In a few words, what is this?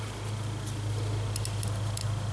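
small parts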